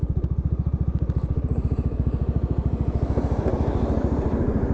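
Yamaha XMAX 300's single-cylinder engine idling through a custom-built exhaust with a gutted muffler, a steady, even putter of about a dozen pulses a second. A passing truck's rumble joins in about three seconds in.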